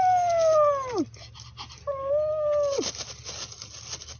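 A puppy whining in two long cries, the first about a second long and the second a little shorter. Each rises at the start, holds, then drops away at the end. A crackly rustle follows shortly before the end.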